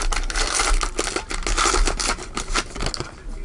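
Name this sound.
card pack wrapper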